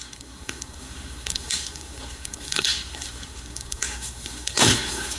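A few scattered light knocks and cracks, then one loud sharp bang a little before the end, over a low steady hum.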